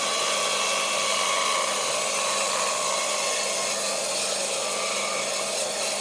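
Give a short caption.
Band saw running and cutting through a wooden board along a curve: a steady motor hum with the blade rasping through the wood.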